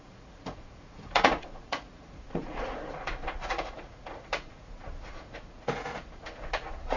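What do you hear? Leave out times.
Handling noises: a series of sharp knocks and clicks.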